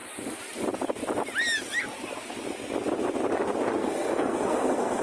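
Sea surf breaking and washing in over a shallow sandy beach, with wind on the microphone. About one and a half seconds in, two short high-pitched cries sound over the wash.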